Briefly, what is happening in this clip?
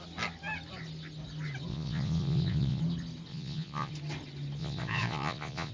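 A flock of African geese honking.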